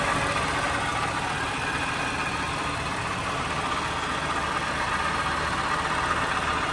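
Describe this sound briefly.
Land Rover Series IIa's 2.25-litre four-cylinder petrol engine idling steadily while warm. It sits at a fast idle because the hand throttle is set a little too high.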